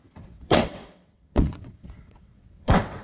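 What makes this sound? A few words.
balloon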